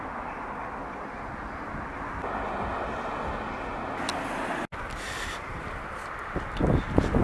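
Street ambience at a pedestrian crossing: a steady wash of traffic noise as a car drives past, cut by a momentary dropout about four and a half seconds in, with louder low rumbling toward the end.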